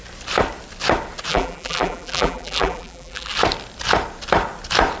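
Large kitchen knife chopping green onions on a wooden cutting board: a steady run of sharp cuts, about two to three a second, starting about half a second in.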